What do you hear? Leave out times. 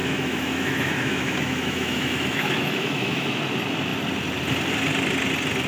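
Diesel engines of a backhoe loader and a tractor running steadily.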